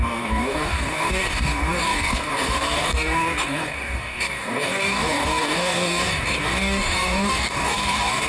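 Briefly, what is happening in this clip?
Motocross bike engine revving up and down as it is ridden hard around a dirt track.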